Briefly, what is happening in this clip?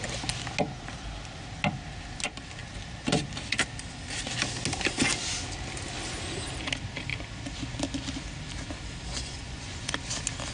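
Irregular sharp clicks and snaps of hard plastic as a car's rear seat bench retaining clip is handled and worked with pliers, with quieter handling noise between them.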